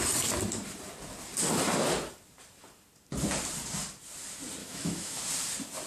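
Cardboard box and packaging being handled and rustled, with a louder burst of rustling about one and a half seconds in and a brief quiet gap just after.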